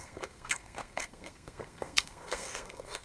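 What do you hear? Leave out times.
Close-miked chewing and crunching of a mouthful of rice bibimbap with crisp cucumber slices: a steady run of short, sharp, wet clicks.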